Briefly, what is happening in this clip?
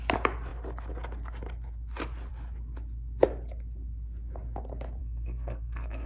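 Basset hound chewing and tearing an empty cardboard paper towel tube: irregular crunches and rips of the cardboard.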